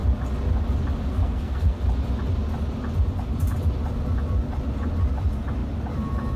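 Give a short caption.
Cabin noise inside a Scania K360 IB coach at highway speed: a steady, loud low rumble of tyres and engine.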